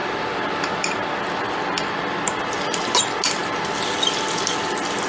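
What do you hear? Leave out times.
Chicken pieces sizzling in hot oil in a cast iron mini wok, a steady frying hiss.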